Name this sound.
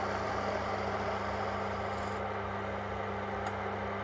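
wood lathe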